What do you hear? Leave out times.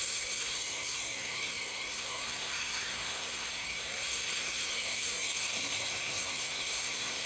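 CB100 micro electric RC helicopter in flight: a continuous high-pitched whine from its motor and rotor, the pitch drifting up and down with the throttle.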